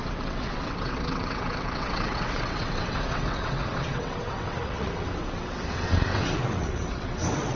in the traditional market, Traffic Sound, garbage truck on arrival
Zoom H4n
New Taipei City, Taiwan, 18 January